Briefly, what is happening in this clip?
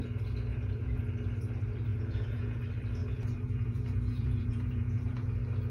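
A steady low electrical hum, with a few even tones stacked above it, over a faint background rumble.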